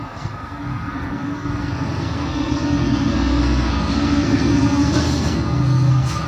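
Low mechanical rumble with a steady hum, building in loudness from about one and a half seconds in, peaking near the end and then dropping.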